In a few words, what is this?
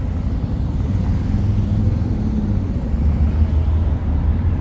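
traffic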